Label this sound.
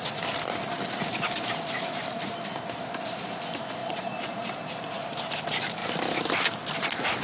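taps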